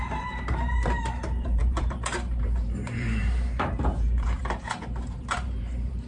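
A rooster crows once, a call of about a second and a half. Then come a few sharp clicks and taps from tools and wire connectors being handled at the kiln's relay panel, the loudest about two and five and a half seconds in.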